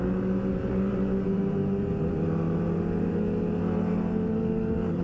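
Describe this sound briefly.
Kawasaki ZX-6R 636 inline-four sport bike engine and exhaust under way at low road speed. The revs climb and drop several times as it pulls away and eases off, with longer steady stretches in between.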